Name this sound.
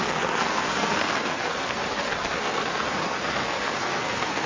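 rain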